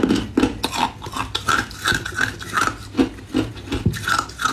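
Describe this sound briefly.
Teeth biting and crunching into a large slab of hard ice, over and over, with sharp cracks as pieces break off and the crunch of chewing ice chips.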